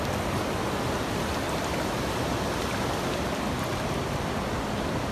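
Steady rushing of a fast-flowing river.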